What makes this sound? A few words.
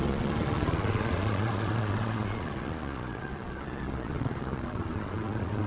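helicopter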